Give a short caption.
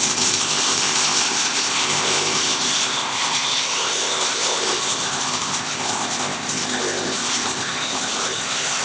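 Tinplate toy train running on tinplate track: its electric motor whirring and wheels clattering on the rails, steady throughout, with a constant low mains hum underneath.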